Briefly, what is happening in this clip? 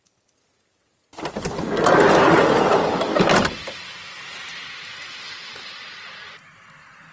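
Someone moving about inside a small van: rustling and scattered clicks and knocks.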